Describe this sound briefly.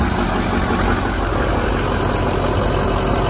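Smittybilt 2781 12-volt portable air compressor running steadily under test, its electric motor and piston pump droning without a break.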